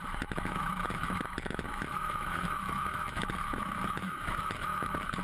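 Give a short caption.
Dirt bike engine running steadily under load over a rocky trail, heard up close on the bike, with frequent knocks and rattles from the rough ground.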